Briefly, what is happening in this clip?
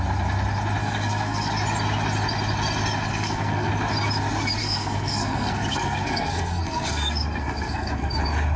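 Heavy diesel engine of an earthmoving machine running loudly and continuously. Its low engine note shifts several times.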